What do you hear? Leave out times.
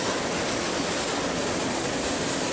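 Oil-train tank cars rolling past on steel wheels: a loud, steady noise of wheels running on the rails.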